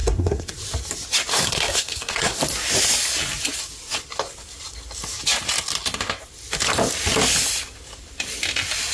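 Glossy magazine pages being handled and turned, paper rustling and crinkling in irregular swishes, with several louder page turns.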